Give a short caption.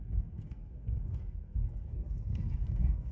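Mitsubishi Delica L400 van driving.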